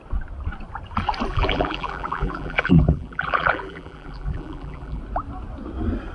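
Water sloshing and gurgling around a plastic kayak hull as it is paddled, in a few irregular splashes, with one louder thump about three seconds in.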